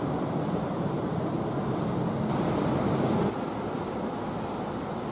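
Steady rumbling outdoor background noise that drops a little about three and a half seconds in.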